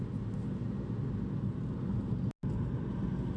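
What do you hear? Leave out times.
Road noise inside a moving car.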